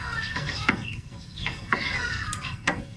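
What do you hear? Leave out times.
Irregular metal clicks and knocks of hand tools and parts being fitted on a Yanmar AW70V harvester's reaper blade drive. Birds call in the background.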